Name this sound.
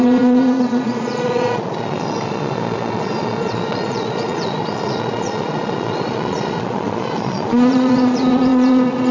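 fly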